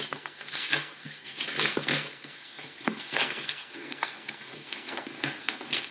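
Cardboard shipping box being handled and opened by hand: a run of irregular scraping, rustling and tapping noises.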